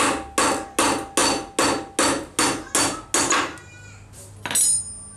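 Hammer striking metal: about ten quick, evenly paced blows, then a pause and one last blow that leaves a ringing tone.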